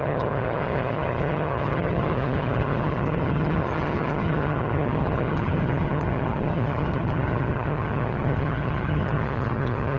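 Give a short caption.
Airbus A321-211's CFM56 turbofan engines running loud on the runway.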